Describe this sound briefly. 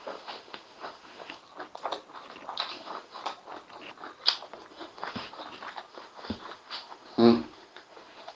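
Close-miked wet chewing of a person eating chewy spicy beef and chicken intestines with rice, full of lip smacks and sharp mouth clicks.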